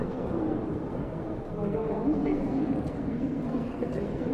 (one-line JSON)
{"title": "Frankfurt Aéroport, Flughafen Frankfurt am Main, Frankfurt am Main, Deutschland - Halle C, September 2020", "date": "2020-09-08 16:20:00", "description": "The last hall in a long row of entrance halls at Frankfurt Airport, FRA. Compared to may 2020 the whole airport was busy, even if Terminal 2 was still closed. A lot of travellers to Turkey gathered and are audible, two workers are discussing a construction. The whole hall rather reminds of a mixture of a factory and a modern, concrete church.", "latitude": "50.05", "longitude": "8.58", "altitude": "112", "timezone": "Europe/Berlin"}